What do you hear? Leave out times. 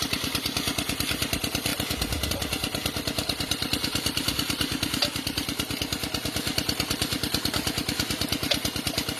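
A small engine running steadily with a fast, even chug.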